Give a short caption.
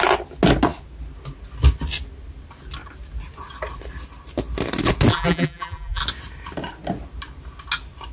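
Close handling noise: rustling and scraping of a cloth drawstring bag and packaging, with scattered clicks and light knocks as a metal guitar effects pedal is taken out and turned over in the hands.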